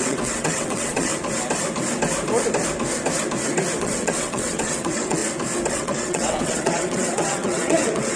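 Workshop machine tool running with a fast, regular clatter of repeated strokes.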